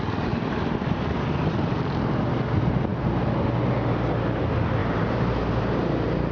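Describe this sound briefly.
Motorcycles running along a road, their engines humming over a steady rushing noise.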